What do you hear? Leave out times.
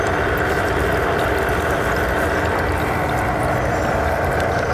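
Steady trickle and rush of water drawn through an above-ground pool's filter-pump circulation and homemade skimmer, over a faint steady hum.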